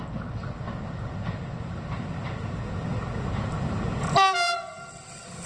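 Renfe class 253 (Bombardier TRAXX) electric locomotive hauling a container freight train, its wheel-on-rail rumble growing louder as it approaches. About four and a half seconds in, the locomotive gives one short, loud horn blast.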